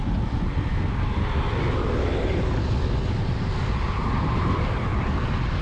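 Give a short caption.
Steady wind rumble on the microphone of a rider moving along the road.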